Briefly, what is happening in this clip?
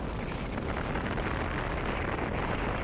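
Airflow buffeting the microphone of a camera mounted on a hang glider in flight: a loud, steady, low rumbling wind noise with small dips in strength.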